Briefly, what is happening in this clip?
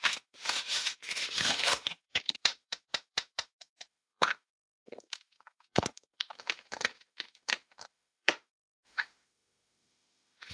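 Close-miked foil wrapper of a Chupa Chups surprise chocolate ball crinkling and tearing as it is peeled off, in bursts with scattered sharp clicks and cracks between them.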